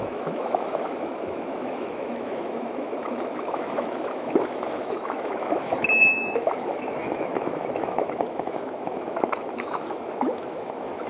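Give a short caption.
Stream water running.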